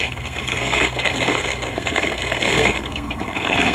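Maruchan instant-ramen packet crinkling in the hands while the dry noodle block inside crunches and cracks as it is squeezed, in irregular scratchy bursts with a few sharp clicks.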